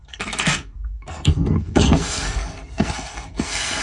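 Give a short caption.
Small hard model pieces and bases clicking and knocking together as they are handled.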